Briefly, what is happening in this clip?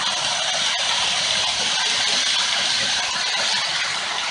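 HO-scale model freight train of Hbbillns sliding-wall wagons rolling along layout track.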